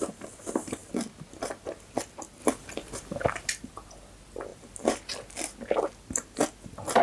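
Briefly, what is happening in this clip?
Close-miked chewing and crunching of abdoogh khiar, a cold yogurt-and-cucumber soup with dried bread, walnuts and radish, eaten by the spoonful. It is a steady run of moist crackly chews.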